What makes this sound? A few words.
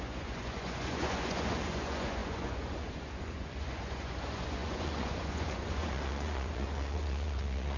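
ocean waves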